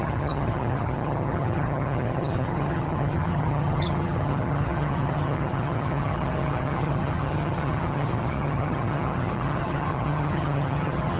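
Crickets chirping in a steady high drone over a low background rumble, with a few faint ticks.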